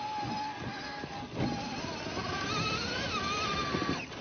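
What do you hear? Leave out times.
Whine of an RC rock crawler's electric motor and gears, its pitch wavering with the throttle.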